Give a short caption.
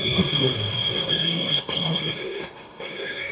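Electric hydraulic pump of a Sea-Legs pontoon lift whining steadily as it drives the legs' hydraulic cylinders. It cuts out briefly a few times.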